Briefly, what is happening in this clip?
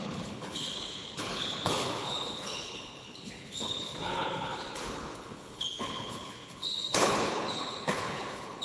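A badminton rally.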